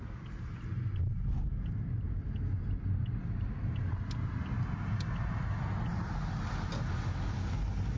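Steady low rumble of engine and tyre noise inside the cabin of a moving Toyota car.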